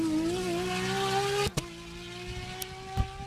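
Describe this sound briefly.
Rally car engine accelerating hard, its pitch climbing through the gears.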